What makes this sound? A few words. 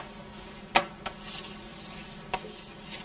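scraper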